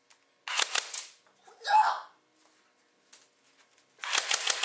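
Toy gun firing rapid bursts of shots at a person as a pain-resistance test. A short burst comes about half a second in, then a loud pained yelp, then a longer run of about eight shots a second begins near the end.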